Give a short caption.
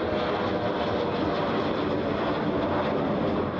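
Fokker 100 jet's two rear-mounted Rolls-Royce Tay turbofans climbing out overhead after takeoff: a loud, steady jet noise with whining engine tones that slide slowly lower in pitch as the aircraft moves away.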